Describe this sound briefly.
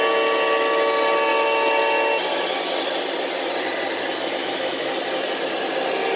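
Lionel O-gauge model diesel locomotive's onboard sound system sounding its multi-chime horn in three long blasts.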